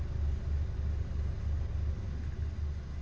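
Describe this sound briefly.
Car engine idling: a steady low rumble with an even throb.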